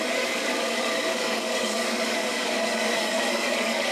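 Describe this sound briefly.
Steady hiss of steam from a standing Southern Railway S15 class steam locomotive, No. 847, with a few faint fixed tones in it and no change in level.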